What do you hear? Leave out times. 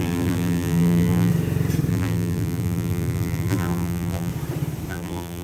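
An engine running nearby.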